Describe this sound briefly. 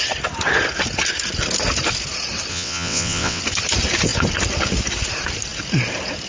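Mountain bike rolling fast down a dirt singletrack.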